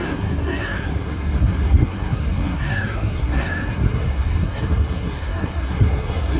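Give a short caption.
A crow cawing: three caws in quick succession.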